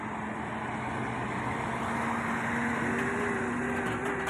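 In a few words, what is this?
truck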